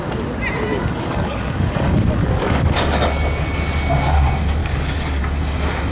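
Outdoor city ambience: a low, steady traffic rumble with faint voices and a few short high chirps. The background changes about two and a half seconds in.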